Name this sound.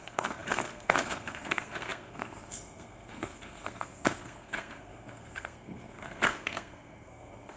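plastic packaging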